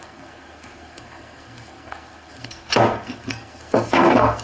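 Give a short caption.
Scattered faint clicks of a Master disc-detainer padlock being worked with a tension tool and pick.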